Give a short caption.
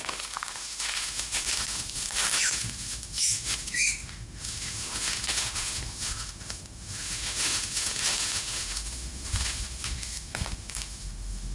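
Dry leaf litter and twigs rustling and crinkling as a long-tailed macaque forages on the ground, with a few sharp clicks.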